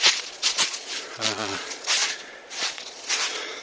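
Footsteps crunching through a thick layer of dry fallen leaves on a steep forest path, a few irregular steps.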